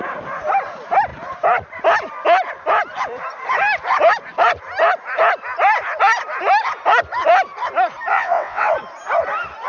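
A team of harnessed sled dogs barking and yelping, many short rising-and-falling calls about two or three a second, overlapping each other. The dogs are waiting in harness at the start line.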